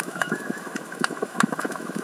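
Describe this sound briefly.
Underwater crackle of small rocks rolling and knocking across the sea floor, moved by the current and tide: a steady stream of irregular sharp clicks.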